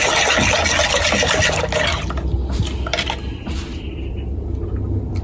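A metal utensil stirring a thick pumpkin and coconut-milk rice mixture in an aluminium pot, scraping and sloshing for about two and a half seconds, then a few light knocks before it goes quiet to a low steady hum.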